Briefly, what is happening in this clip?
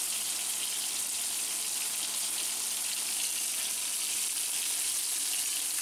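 Flour-dredged veal cutlets frying in vegetable oil and butter in a pan: a steady sizzle.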